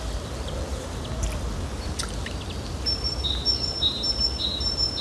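A songbird singing a repeated two-note phrase, a high note then a lower one, over and over from about three seconds in, over steady low outdoor background noise.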